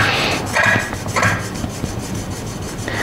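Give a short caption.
Steel chisel back sliding on fine abrasive film over a glass plate, wet with honing fluid.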